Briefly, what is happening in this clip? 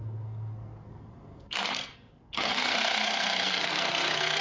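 Light metallic clicks as rocker arms and the rocker shaft are worked into the head.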